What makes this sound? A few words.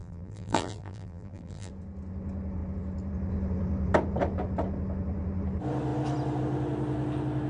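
engine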